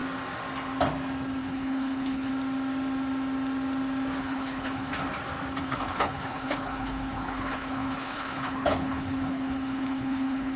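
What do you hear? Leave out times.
Powered-up Takisawa EX-106K CNC gang tool lathe humming steadily with one constant low tone and fainter higher tones above it. A few short sharp clicks or knocks come through in the first two-thirds.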